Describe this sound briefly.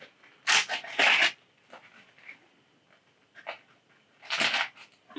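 A small clear plastic zip bag being handled and opened, giving a few brief rustles.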